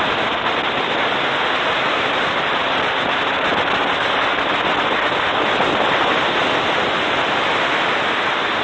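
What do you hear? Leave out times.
Steady, muffled rushing noise inside a BMW E36 M3 race car on track: engine, wind and road noise blended into an even hiss with only a faint engine note.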